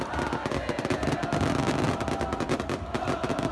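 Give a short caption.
A huge football crowd of supporters singing a chant together, with firecrackers and bangers crackling and popping through it.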